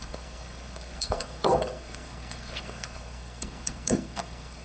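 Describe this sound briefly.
Socket ratchet wrench clicking as it turns counterclockwise to unscrew the sight glass retainer on a refrigerant charging manifold.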